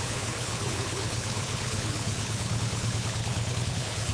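Waterfall's steady rush of falling water, with a low steady hum underneath.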